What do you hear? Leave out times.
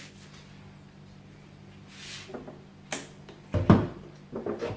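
Plastic yogurt tub being opened by hand.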